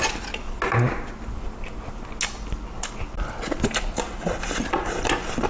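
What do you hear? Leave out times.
Close-up eating sounds: a person chewing a mouthful of rice, with wet mouth noises and many small clicks.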